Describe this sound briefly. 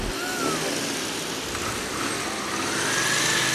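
Air-cooled classic motorcycle engines running and revving as the bikes pull away one after another.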